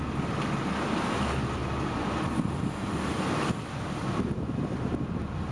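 Steady wind buffeting the microphone over the running of a sportfishing boat and the wash of the open sea, a low rumble that stays even throughout.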